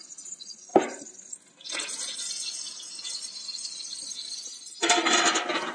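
Hot olive oil hissing steadily in a stainless pot on a camp stove. About four and a half seconds in, diced sweet potatoes and sliced mushrooms are tipped into the oil and it sizzles loudly for about a second. A sharp knock comes about half a second in.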